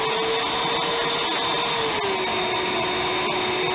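High-powered blender running hard on a thick load of frozen fruit and a little milk, with a tamper pressed down through the lid. The motor's steady whine rises slightly and then drops back a little about two seconds in.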